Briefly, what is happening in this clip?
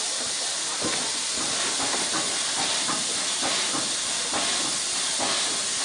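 Steam locomotive 52 7596 working, with a steady hiss of steam.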